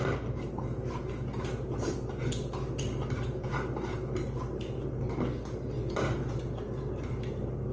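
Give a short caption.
Dish and eating noises at a table.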